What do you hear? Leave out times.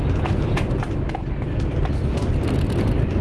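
Steady low rumble of a high-speed train heard from inside the carriage, with scattered sharp clicks of chopsticks against plastic salad tubs.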